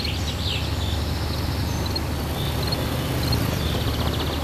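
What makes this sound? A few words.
birds, locomotive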